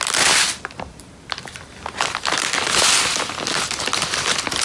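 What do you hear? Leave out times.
Cellophane sweet wrappers and foil popping-candy sachets crinkling in irregular bursts as they are handled and a sachet is torn open.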